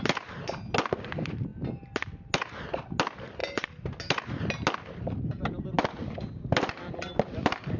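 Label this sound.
gun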